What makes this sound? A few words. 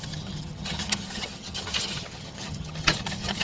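paper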